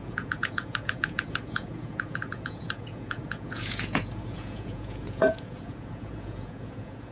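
Mayonnaise squeezed out of a plastic squeeze pack: a run of faint quick clicks, about six a second, for the first three seconds or so, then a short sputter of air. About five seconds in comes a single sharp knock, the loudest sound.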